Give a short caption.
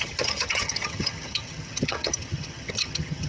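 Metal tongs clicking and scraping against a wire mesh skimmer and a metal wok while fried shrimp toasts are lifted out of hot oil.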